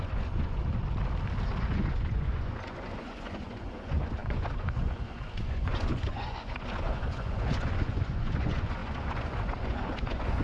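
Wind buffeting the action-camera microphone with a steady low rumble from a mountain bike riding over a trail, with scattered rattles and knocks.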